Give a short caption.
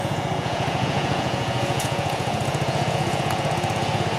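A small engine running steadily, its sound a fast, even pulsing chug.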